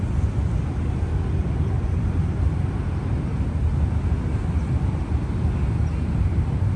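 City street ambience: a steady low rumble of road traffic, with no single sound standing out.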